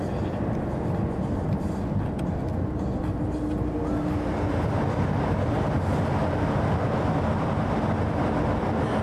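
Car engine and tyre noise heard from inside the cabin while driving, with a steady hum under it. The noise grows fuller and a little louder about halfway through, as the car runs into a rock tunnel.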